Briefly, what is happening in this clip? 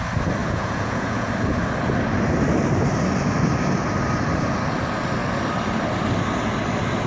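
Turkish Airlines widebody jet's engines running at the runway end, a loud, steady roar with no change in pitch.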